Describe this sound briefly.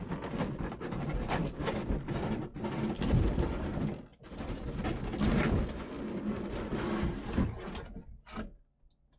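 Large cardboard statue box being opened and handled.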